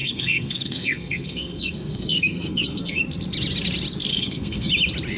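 Several wild birds calling at once: a busy run of quick chirps and short whistled notes, some sliding downward in pitch, over a steady low background noise.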